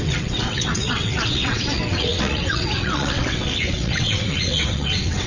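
Water sloshing and splashing in a steel bowl as a hand stirs small live fish, over a steady low hum, with a few short bird chirps about halfway through.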